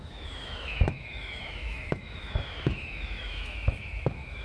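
Fireworks display: shells bursting with sharp bangs at irregular intervals, about every half second to a second. Over them runs a high whistle that falls in pitch, repeated about five times.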